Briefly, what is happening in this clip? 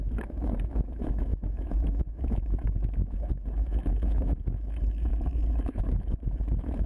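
Loud wind buffeting on an action camera's microphone during a fast mountain-bike descent of a rough dirt trail, with constant rattling and knocks from the bumps.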